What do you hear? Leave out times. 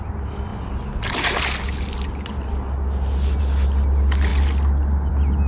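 Water sloshing around a canoe.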